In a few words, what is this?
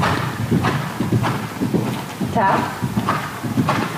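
horse hooves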